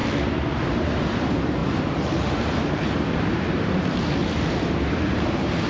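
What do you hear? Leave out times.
A pack of motocross bikes racing around an indoor dirt track, their engines blending into one loud, steady drone inside the large arena hall.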